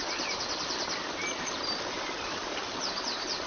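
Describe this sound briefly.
Steady rush of a running stream, with birds chirping and trilling now and then.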